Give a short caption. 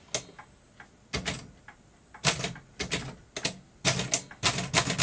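Keys of an 1892 Chicago No. 1 type-sleeve typewriter being typed, sharp irregular clacks at a varying pace.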